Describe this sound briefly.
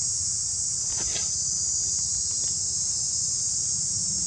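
A dense insect chorus shrilling steadily without a break, with a low steady hum underneath and a few faint ticks.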